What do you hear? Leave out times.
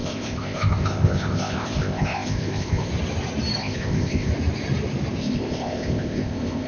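Freight cars of a Buffalo & Pittsburgh train rolling past close by: a steady rumble and clatter of wheels on the rails.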